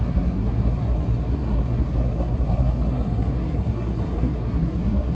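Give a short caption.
Solaris Urbino III city bus's engine and drivetrain running, heard from inside the passenger cabin: a steady low drone with faint whining tones above it.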